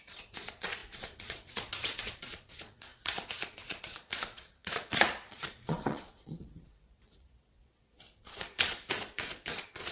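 A deck of oracle cards being shuffled by hand: a quick run of clicks, about four a second. About six and a half seconds in there is a pause of under two seconds, then the shuffling starts again.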